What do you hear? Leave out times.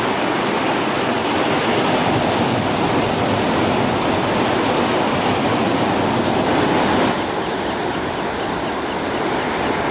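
Heavy ocean surf washing and breaking in a large swell, with wind on the microphone.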